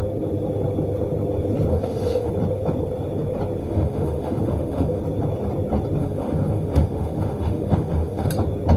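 Bauknecht WAP9988 front-loading washing machine tumbling its drum during the wash of a 60 °C coloured cycle: a steady motor hum with soft knocks of laundry turning over, stopping shortly before the end as the drum pauses.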